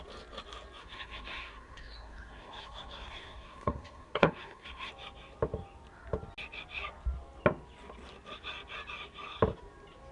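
Kitchen knife slicing through raw beef heart on a wooden cutting board: soft scraping cuts, with about six sharp knocks as the blade meets the board, irregularly spaced through the second half.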